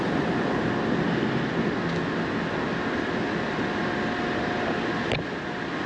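Steady background noise of city traffic and construction-site machinery, with a faint steady whine through most of it and a single sharp click about five seconds in.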